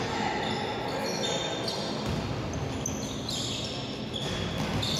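Basketball being played in a gym: many short high sneaker squeaks on the court floor and the ball bouncing, with one sharper knock about three seconds in.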